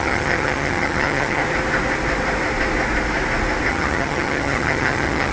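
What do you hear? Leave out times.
Steady background hum and noise of the room, with a few brief clicks and knocks scattered through it.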